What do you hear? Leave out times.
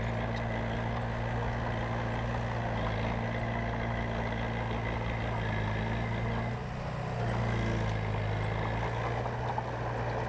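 Heavy diesel construction machinery on a road-building site, a bulldozer and trucks, running loud and continuous.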